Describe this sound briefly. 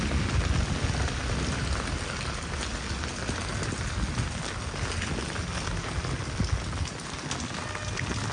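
Steady rain falling on wet paving, an even hiss with scattered drop clicks.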